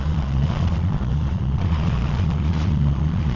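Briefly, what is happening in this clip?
Honda VFR800's V4 engine running at a steady highway cruise, mixed with heavy wind rush buffeting the microphone.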